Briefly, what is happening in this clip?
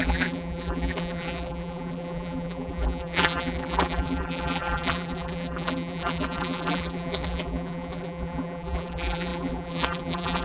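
Thin plastic shopping bag crinkling and rustling in irregular short bursts as a kitten burrows into it and paws at it, over a steady low hum.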